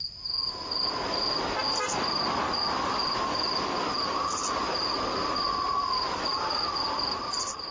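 Outdoor ambience of insects chirping in a steady pulsing rhythm, with a wavering mid-pitched tone underneath and three brief high chirps spaced a few seconds apart.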